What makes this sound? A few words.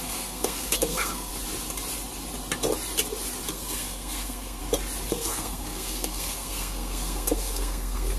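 frying food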